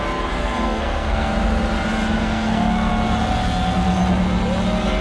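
Engine revving sounds: two rises in pitch, each held for a second or two, over a steady low hum.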